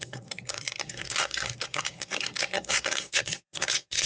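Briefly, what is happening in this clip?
Wrappers of 2020 Chronicles football card boxes and packs being torn open and crinkled by hand, in several stretches of crackling and rustling with short pauses between.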